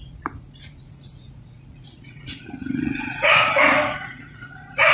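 Rough animal calls: a low rapid rattle about three seconds in, then two loud harsh calls close together and a third near the end.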